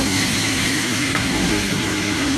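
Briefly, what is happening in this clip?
JESH six-line woodworking boring machine running on auto feed: a steady motor hum under a dense drilling hiss as the bits bore into a wood panel. Sharp knocks come now and then, and the hiss drops away briefly a few times.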